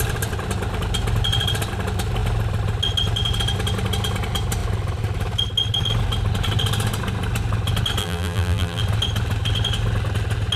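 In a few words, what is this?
paramotor engine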